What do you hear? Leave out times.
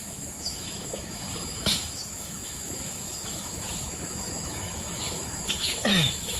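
Steady high-pitched insect drone, with a few scattered sharp clicks and rustles.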